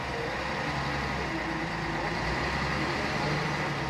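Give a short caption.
Scania K113CRB bus's rear-mounted 11-litre six-cylinder diesel engine, heard from the back seats, running under load with a steady low drone.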